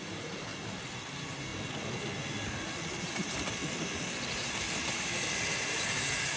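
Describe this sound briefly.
Model train running on the layout's track.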